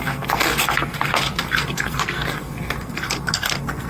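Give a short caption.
A Pembroke Welsh corgi chewing small bone-shaped dog treats off a paper plate.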